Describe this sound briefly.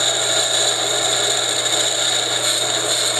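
Electric motor running steadily with a low hum and a high whine, turning a shaft in an improvised lathe, while a hand-held tool scrapes against the spinning metal part in a continuous rasping hiss, slowly cutting it.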